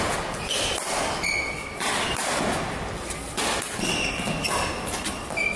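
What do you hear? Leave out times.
Badminton rally in a hall.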